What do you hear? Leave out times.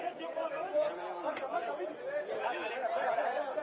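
Several men's voices shouting and talking over one another, the overlapping calls of players and onlookers at an outdoor football pitch after a foul.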